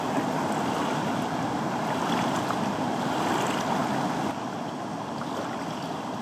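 Steady rush of water tumbling over a small waterfall into rapids, stepping down slightly in level about four seconds in.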